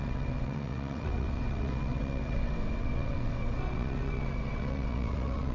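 John Deere wheel loader's diesel engine running under load as the bucket pushes snow into a pile. Its low rumble gets heavier a little past one and a half seconds in.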